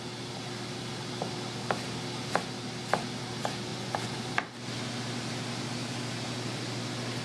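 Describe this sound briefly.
Chef's knife chopping a tomato on a plastic cutting board.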